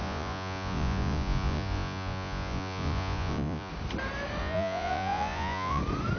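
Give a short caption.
Wind on the microphone and a low rumble around the Cornish beam winding engine's turning drum.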